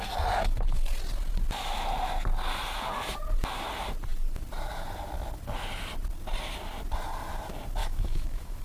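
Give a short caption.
Black felt-tip marker drawing on paper: scratchy strokes that come and go in short runs with brief pauses between them, and a few light knocks against the desk.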